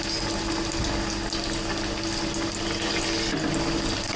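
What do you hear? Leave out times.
Dhekhra dumplings deep-frying in hot oil in a kadai: a steady sizzle full of fine crackles. A spatula moves through the oil now and then.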